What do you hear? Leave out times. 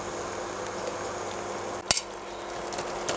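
Creamy sauce sizzling steadily in a pan while a metal spoon stirs it.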